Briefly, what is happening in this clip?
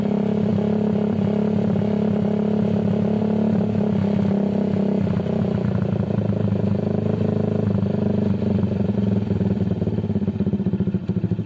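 Yamaha Jupiter MX single-cylinder four-stroke engine running through a 30 cm DOS aftermarket racing muffler.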